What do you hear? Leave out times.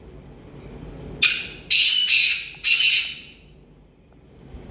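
Male black francolin calling.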